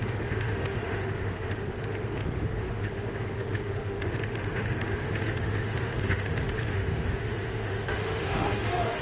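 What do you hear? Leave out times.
Steady rolling noise of a road bike picked up by a handlebar-mounted camera: tyre and wind noise at riding speed.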